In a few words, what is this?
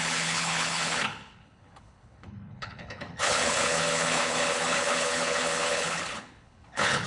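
electric ratchet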